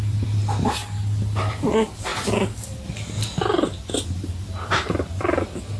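Pomeranian puppies under four weeks old growling and yipping as they play-fight, a string of about ten short bursts, over a steady low hum.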